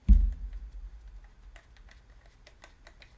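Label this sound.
screwdriver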